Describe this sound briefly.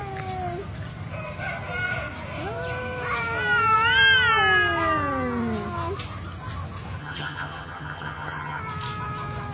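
Two tabby cats yowling at each other in a face-off: a series of long drawn-out wails that rise and fall in pitch.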